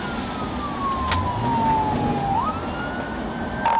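Police car siren in a slow wail: its pitch falls over about two and a half seconds, then sweeps quickly back up. Underneath is the steady road noise of a car driving at speed.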